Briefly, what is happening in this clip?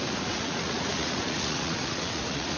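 Muddy floodwater of a wadi flash flood rushing past in full spate, a steady, unbroken rushing noise.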